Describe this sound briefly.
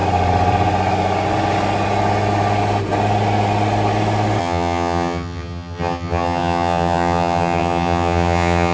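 Heavy diesel farm engine running steadily under load.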